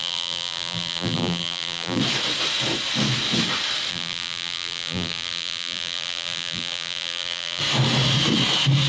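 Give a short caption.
Small 45 rpm geared DC motor turning two meshed plastic gears that flap the wooden wings of an ornithopter model.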